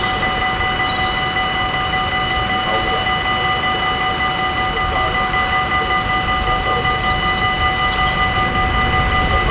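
Railway level-crossing warning bell ringing steadily while the barriers are down, as an approaching train's rumble grows louder over the last couple of seconds. Birds chirp faintly now and then.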